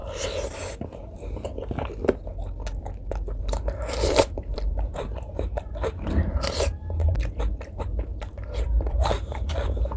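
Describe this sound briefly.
Close-miked eating sounds: biting into and chewing curried pork leg meat and skin by hand, with many wet smacking and clicking mouth noises.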